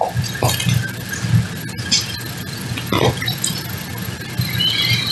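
A quiet room with a few light, sharp clicks and taps, three of them plainly heard, over faint low background noise.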